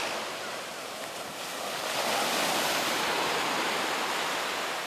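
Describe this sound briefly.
Small waves breaking and washing up a sandy beach.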